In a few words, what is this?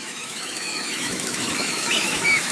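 siren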